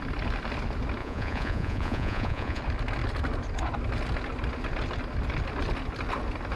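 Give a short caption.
Wind rushing steadily over the camera microphone on a mountain bike riding fast down a dirt singletrack, with the tyres rumbling on the dirt and a few light clicks.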